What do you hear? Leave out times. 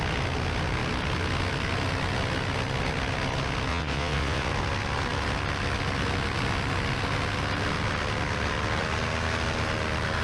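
Vittorazi Moster 185 single-cylinder two-stroke paramotor engine and propeller running steadily, its pitch drifting slowly up and down with the throttle.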